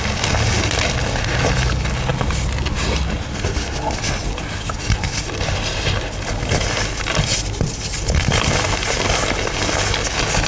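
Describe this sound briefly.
Chalky iron oxide pigment chunks being crushed and crumbled by hand: a dense run of small crunches and crackles.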